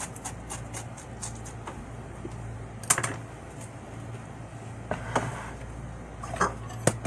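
Kitchen knife tip chopping into the flesh of a halved pineapple, quick light clicks about four or five a second, stopping about half a second in. After that come a few louder knocks, the sharpest about three seconds in, as the knife is set down on the cutting board and the pitcher is moved.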